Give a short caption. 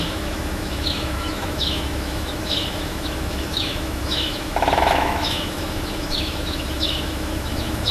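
Small birds chirping continuously.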